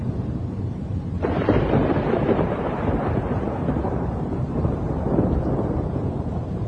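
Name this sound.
thunder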